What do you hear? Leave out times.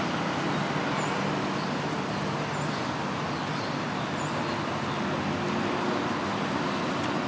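Steady road traffic noise: a continuous low hum and rush of passing vehicles, with no breaks.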